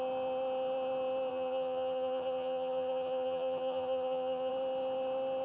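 A football commentator's drawn-out goal cry, one long 'gooool' held on a single steady high note, calling a goal just scored.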